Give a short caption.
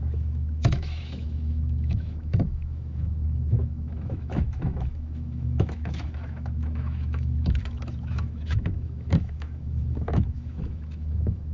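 Irregular knocks and clunks of gear being handled on a plastic fishing kayak, a Stealth Fusion 480, as the paddle is shifted and the hatch lid lifted while rigging up. Under them runs a steady low hum.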